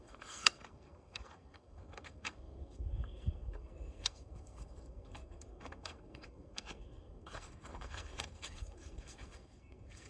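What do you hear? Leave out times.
Hands handling camping gear: a fabric pouch and a folded strapped item being unpacked and unfolded.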